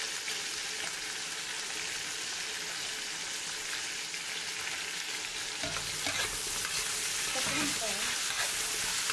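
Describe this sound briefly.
Chopped vegetables (carrots, French beans, cauliflower and peas) sizzling steadily in hot oil in a kadhai, stirred with a flat metal spatula.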